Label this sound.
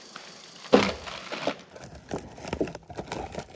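paper crumpling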